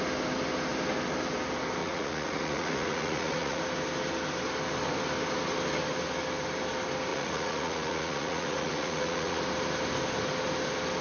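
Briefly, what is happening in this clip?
Grain auger running while wheat pours out of a hopper-bottom trailer's bottom gate: a steady mechanical hum over an even rushing noise.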